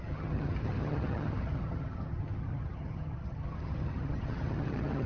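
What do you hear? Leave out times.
Small waves breaking on a sandy beach.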